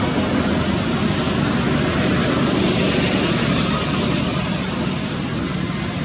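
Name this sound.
ambient noise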